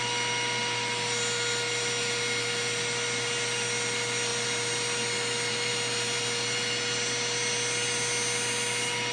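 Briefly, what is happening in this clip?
Table-mounted router running steadily alongside a dust-collection vacuum, a constant loud whine with a hiss and no break or change in speed.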